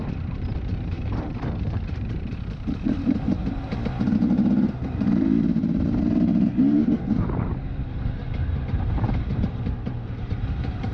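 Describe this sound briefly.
Husqvarna TE 250 enduro motorcycle being ridden off-road, its engine rising and falling as the throttle is worked, with several louder surges of throttle over a constant low rumble.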